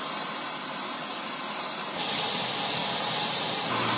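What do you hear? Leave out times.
Power tools working an old sugar grinder. First comes a long stretch of dense abrasive noise.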